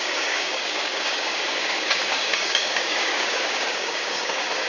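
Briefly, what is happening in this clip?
A long mixed freight train's cars rolling steadily past, their steel wheels clattering over the rail in a rapid, continuous clickety-clack.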